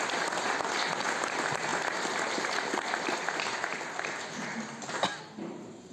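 Audience applauding, the clapping dying away about five seconds in, with one sharp knock as it ends.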